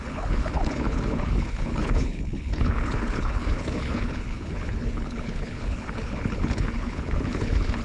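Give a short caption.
Wind rushing over an action camera's microphone as a mountain bike rolls fast along a dirt and gravel trail, with tyre noise and a few sharp knocks from the bike over bumps.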